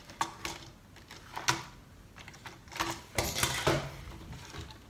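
Plastic LEGO pieces clicking and knocking as a small LEGO model and car are handled and moved on a wooden table. There are scattered sharp clicks, busier from about three seconds in.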